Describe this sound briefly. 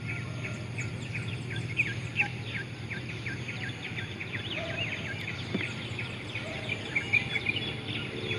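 Birds chirping: many short, quick calls over a faint, low, steady hum.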